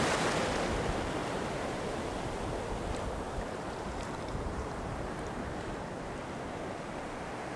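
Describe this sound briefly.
Ocean surf breaking and washing steadily.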